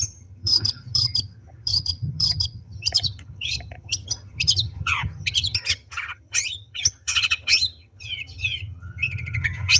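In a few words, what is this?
shrike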